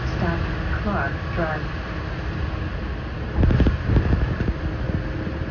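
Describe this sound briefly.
Cabin sound of a moving 2006 New Flyer electric trolleybus: a steady hum of motor and ventilation fan over road noise.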